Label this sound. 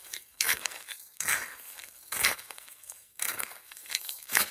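hand trowel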